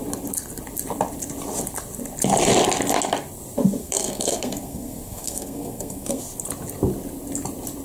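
Small pieces of dry dog kibble clicking on a plastic-sheet-covered table as they are put down and moved about, with crinkling of the plastic; a longer rustle comes about two and a half seconds in.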